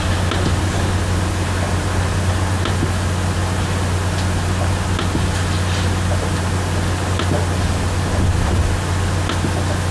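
Five sharp single clicks, about two seconds apart, as the computer's sensor listing is paged down. A steady low hum runs underneath.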